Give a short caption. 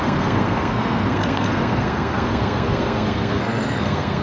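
Steady road traffic noise from vehicles on a busy street.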